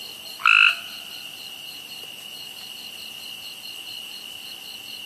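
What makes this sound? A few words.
frog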